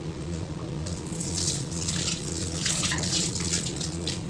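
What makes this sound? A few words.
hand washing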